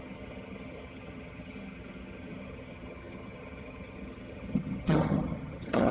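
Steady low hum, then about five seconds in a cricket bowling machine fires a ball with a loud thump. A sharper, quieter knock follows just under a second later as the ball reaches the batsman.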